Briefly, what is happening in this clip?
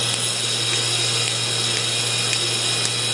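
Electrical discharge machining of a razor blade with a drill bit as the electrode: a steady hum and high whine from the running setup.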